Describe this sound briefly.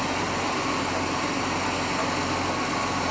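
Jenz HEM 561 Z drum wood chipper driven by a tractor, running and chipping wood with a loud, dense, steady noise over the low hum of the engine.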